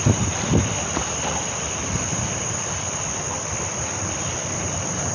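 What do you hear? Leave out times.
A steady high-pitched insect chorus over the rolling of a gravel bike's tyres on a dirt trail.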